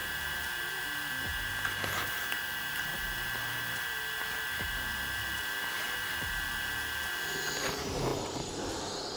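TIG welding arc buzzing and hissing steadily while filler rod is fed into a seam on a cast part. The arc stops about seven and a half seconds in, and a fainter, different steady hum carries on.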